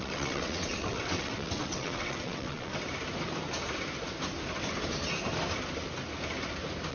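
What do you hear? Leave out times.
Egg-tray stacker and its chain conveyor running, stacking 30-egg trays: a steady mechanical clatter with many sharp clicks and clacks.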